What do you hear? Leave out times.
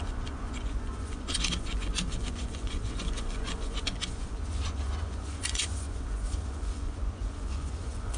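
Light handling of electrical wire and tools while wiring a switch board: faint rustling with about six scattered sharp clicks, over a low steady hum.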